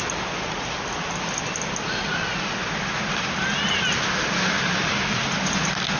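Outdoor ambience: a low steady hum with scattered faint high chirps and two or three rising-and-falling calls.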